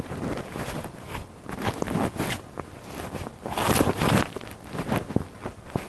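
Scattered rustling and handling noise from a phone held close to fuzzy fabric. There is a sharp click about two seconds in and a louder rustle about four seconds in.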